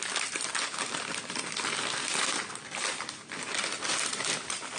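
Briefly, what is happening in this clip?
Plastic shipping bag crinkling and rustling as it is shaken and handled: a dense, continuous run of crackles.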